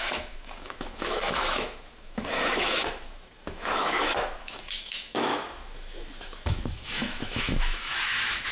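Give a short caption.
Cardboard trading-card boxes being handled and slid together, with plastic shrink wrap rubbed and torn: a long run of irregular scraping, swishing strokes and a few light knocks.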